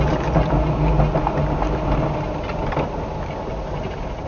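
Car engine running at low speed, heard from inside the cabin as the car rolls slowly: a steady low hum that eases off a little toward the end.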